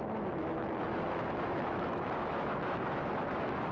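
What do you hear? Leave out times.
Race car's engine pulling hard under acceleration.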